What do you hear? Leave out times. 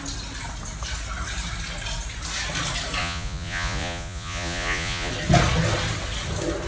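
A pot of meatball and vegetable soup boiling hard: steady bubbling and spluttering.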